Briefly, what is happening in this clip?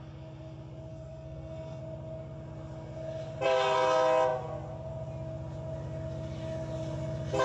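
Union Pacific diesel freight locomotives sound the horn in the grade-crossing pattern (long, long, short, long) as they approach, over a rumble that grows steadily louder.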